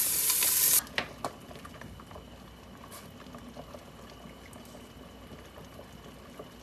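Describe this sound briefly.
Large stainless stockpot of potatoes boiling hard on a gas stove.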